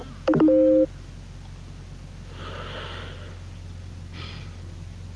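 A brief steady tone about half a second in, lasting about half a second and the loudest thing here, then a faint breath near the microphone about three seconds in, over a low steady hum.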